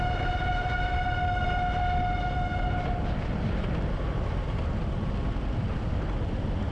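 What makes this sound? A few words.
train horn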